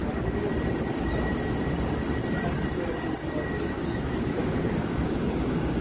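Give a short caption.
LIRR M7 electric multiple-unit train pulling away over the tracks: a steady rumble of wheels on rail.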